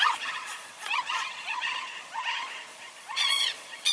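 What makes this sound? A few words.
animal call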